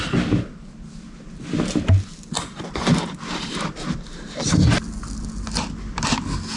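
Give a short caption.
Hands handling a paper milk-carton planter and a plastic-bottle planter while pressing on tape labels: scattered taps, rustles and small knocks.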